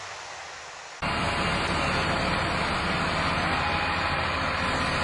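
Rushing river water, a steady hiss, cuts off abruptly about a second in. An engine takes over, idling steadily with a fast, even low pulse.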